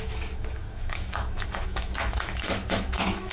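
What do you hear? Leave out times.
Crinkly plastic wrapper of a Kinder Joy egg being peeled and torn off by hand. It comes as bursts of sharp crackles.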